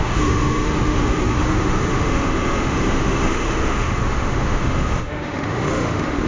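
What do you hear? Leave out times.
Rajdoot 175 two-stroke single-cylinder motorcycle engine running under way, its pitch climbing as the bike accelerates, with short breaks at gear changes.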